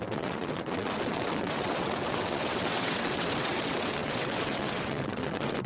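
Wind rushing over the phone's microphone from an open-sided vehicle driving along a road, over the vehicle's running noise. The rush grows louder through the middle and eases near the end.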